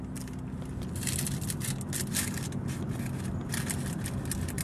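Paper food bag crinkling and crackling in the hand in irregular bursts, over a steady low hum of the car.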